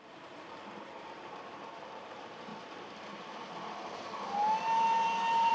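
Model steam locomotive's DCC sound decoder playing steam running sounds, fading in as a steady hiss after a cut. About four and a half seconds in, its whistle slides up and holds one steady note.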